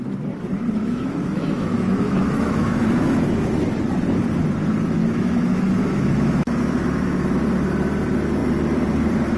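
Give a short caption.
Bus engine heard from inside the cabin as the bus pulls away.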